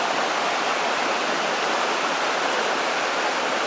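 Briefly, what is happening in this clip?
Steady rush of water from a rocky stream and waterfall, an even, unchanging sound of flowing water.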